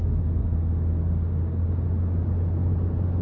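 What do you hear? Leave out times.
A Hyundai Venue's 1.6-litre naturally aspirated four-cylinder runs under acceleration, heard from inside the cabin. Its IVT holds the engine at a steady, droning note over road noise.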